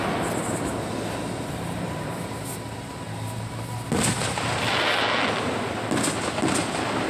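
Aerial firework shells bursting: one sharp bang about halfway through, a short rush of noise after it, then a few smaller bangs in quick succession a couple of seconds later, over steady background noise.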